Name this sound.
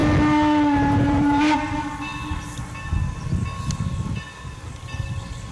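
steam whistle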